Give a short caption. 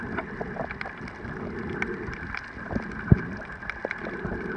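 Underwater ambience picked up by a camera in the water: a muffled, steady wash of water noise with scattered sharp clicks and knocks and a slow low throb.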